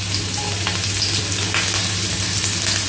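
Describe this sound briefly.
Chopped garlic and ginger sizzling in hot oil in a wok: a steady crackle with small pops.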